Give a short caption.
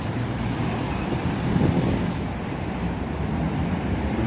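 An 81-717-type metro train standing at the platform with a steady electrical hum.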